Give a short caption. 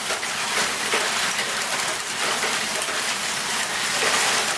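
Many small plastic Lego balls rolling and clattering through a Lego great ball contraption: a dense, steady patter of countless small clicks as the balls run along the tube rails and through its mechanisms.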